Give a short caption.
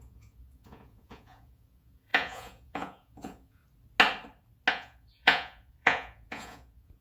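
Kitchen knife chopping through mango flesh onto a wooden cutting board.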